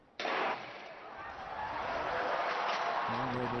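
Starting gun for a sprint hurdles race, a sharp report about half a second in, followed by the stadium crowd's roar building as the hurdlers run.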